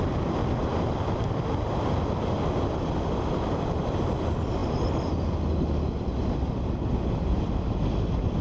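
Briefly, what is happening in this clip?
Honda CR-X engine running hard at speed, mixed with heavy wind rush on a camera mounted outside the car. Late on, the revs drop as the car slows.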